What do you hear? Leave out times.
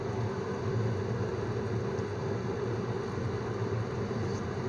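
Steady hum and hiss from a gas stove with a pan of beef tendon stew heating on it.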